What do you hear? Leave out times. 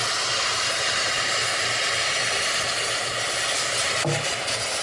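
Hand-held gas torch burning with a steady hiss as its flame heats an ATV steering knuckle's bearing bore, expanding it so the new bearing can go in without pounding.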